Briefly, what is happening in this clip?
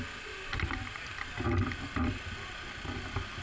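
Rumbling wind and handling noise on a GoPro's microphone, with repeated knocks and thumps as the wearer climbs a wooden obstacle wall.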